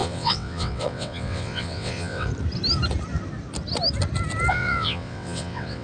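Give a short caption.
Grey francolin giving faint, scattered soft chirps and squeaky notes.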